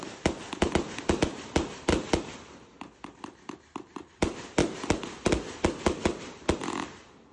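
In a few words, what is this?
fireworks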